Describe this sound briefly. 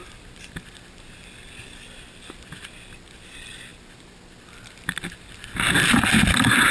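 Sliding over packed snow: a rough, rushing scrape with knocks.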